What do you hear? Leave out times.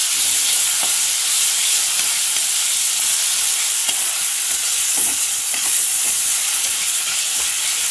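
Onion-tomato masala paste and spice powders frying in hot oil in a kadhai, sizzling steadily while a spatula stirs them.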